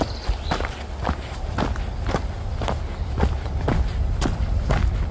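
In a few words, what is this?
footsteps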